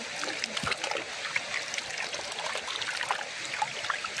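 Water splashing and trickling in a metal pot as a young green pumpkin is washed by hand, with small irregular drips and patters.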